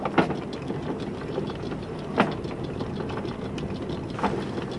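Sailboat's inboard engine running steadily while motoring, a low even drone, with three sharp clicks about two seconds apart.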